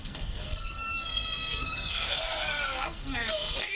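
A high-pitched, drawn-out voice: one held note starting about half a second in, then a wavering call whose pitch slides up and down and falls away near the end, over steady outdoor background noise.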